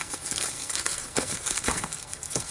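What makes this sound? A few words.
plastic bag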